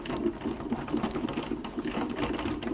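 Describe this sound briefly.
Hailstones pelting a window pane, a dense patter of small sharp ticks on the glass.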